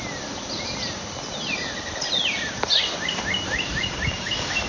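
Birds calling: a few short falling whistled notes, then a run of quick repeated chirps at about four a second, over a faint steady high drone.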